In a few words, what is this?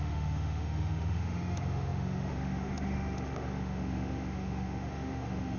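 buzzing drone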